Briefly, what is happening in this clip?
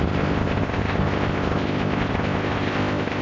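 Quadcopter drone's electric motors and propellers humming in flight, heard through the onboard camera with wind rushing over the microphone.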